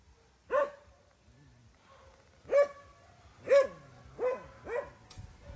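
Five short, loud animal calls with falling tails, at first a second or two apart and then quicker, the last three in close succession.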